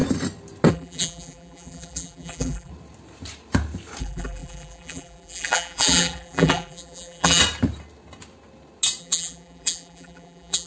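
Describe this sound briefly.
Metal clanks, knocks and clinks as a pressure washer's electric motor is taken apart: the finned aluminium housing and copper-wound stator are pried, knocked and set down. The hits come irregularly, in loud clusters separated by quieter handling.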